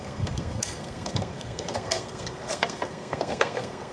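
Scattered sharp plastic clicks and rattles as the ink dampers are worked loose and pulled off an Epson L565 inkjet printer's print-head carriage.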